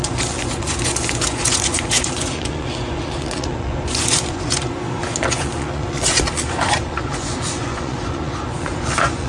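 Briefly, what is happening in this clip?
Clear plastic packaging crinkling and rustling as a wrapped pack of paper is handled.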